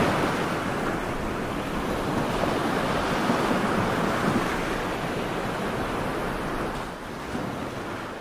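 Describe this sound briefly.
Rushing water.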